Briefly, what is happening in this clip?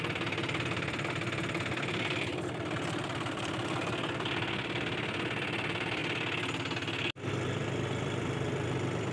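John Deere 5105 tractor's three-cylinder diesel engine running steadily while pulling a two-bottom mouldboard plough through loose soil.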